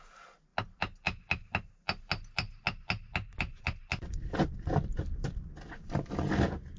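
A metal hand tool tapping on stone in an even run of sharp, ringing taps, about four a second, as stones are worked into a dry-stone wall. After that come softer, irregular scraping and crunching of dirt and stone, louder near the end.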